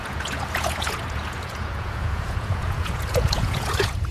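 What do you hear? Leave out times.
Canoe paddle working the water: irregular splashes and drips off the blade, over a low steady rumble.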